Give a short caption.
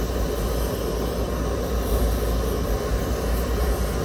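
Steady roar and hiss of gas flames: a handheld butane torch and a gas ring burner heating a small copper piece until it glows orange.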